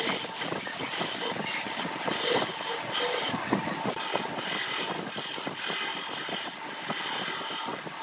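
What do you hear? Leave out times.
BURT wood lathe running while a hand-held turning tool cuts a large spinning wooden disc, a steady machine hum under the rough scraping of the tool on the wood.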